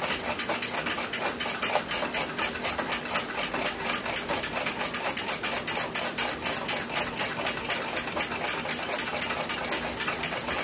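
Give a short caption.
Russian submarine clock movement ticking rapidly and evenly.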